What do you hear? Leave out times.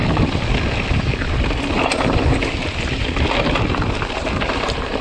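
Mountain bike rolling down a dirt and rock trail: tyres crunching over dirt and small stones, with frequent quick clicks and rattles from the bike.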